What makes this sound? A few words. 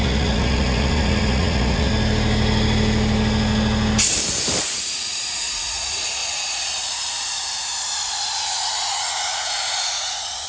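air compressor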